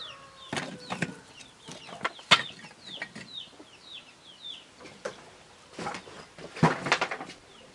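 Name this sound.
bird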